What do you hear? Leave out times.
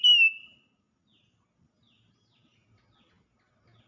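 Oriental magpie-robin (kacer) singing.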